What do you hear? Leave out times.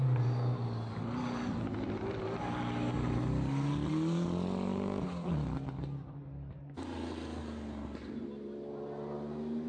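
Hillclimb race cars driven hard past the roadside, their engines revving high and dropping back with each gear change, so the note rises and falls many times.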